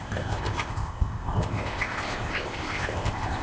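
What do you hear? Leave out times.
Swimming-pool water sloshing and trickling.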